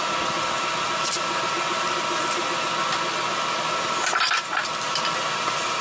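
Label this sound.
spray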